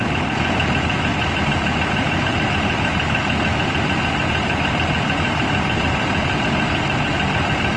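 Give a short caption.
Cummins B6.7 inline-six turbo diesel in a 2019 Thomas Saf-T-Liner C2 school bus being started: a few clicks.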